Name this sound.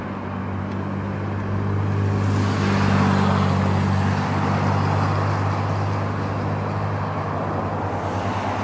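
road traffic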